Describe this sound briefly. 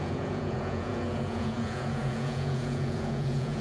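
A pack of USRA B-Modified dirt-track race cars' V8 engines running at speed around the oval: a loud, steady drone of many engines at once, swelling slightly now and then.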